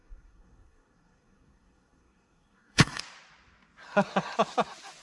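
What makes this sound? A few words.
air rifle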